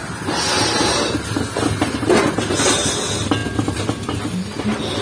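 Big lidded aluminium pot of water heating on the stove, making a steady, fairly quiet noise as it nears the boil, with a few faint knocks in the middle.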